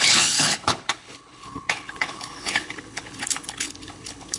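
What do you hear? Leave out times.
DeWalt cordless impact driver spinning in short bursts as it backs out the rusty Phillips screws of a car's plastic splash guard, with small clicks and rattles between the bursts.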